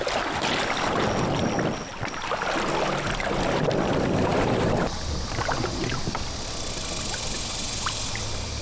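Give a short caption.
Shallow, flowing river water splashing around wading feet and an inflatable raft being walked through by hand.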